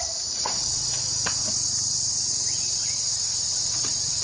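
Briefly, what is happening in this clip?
Steady, high-pitched chorus of forest insects throughout.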